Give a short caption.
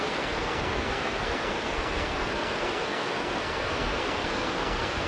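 Steady hiss of surf and wind at the seashore, an even wash of noise with no distinct events.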